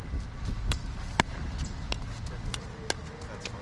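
A plastic pickleball being hit with paddles and bouncing on the hard court: several sharp, hollow pops spaced irregularly, the loudest about one and a half seconds in.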